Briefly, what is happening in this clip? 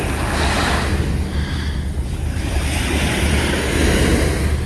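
Small waves washing against shoreline rocks.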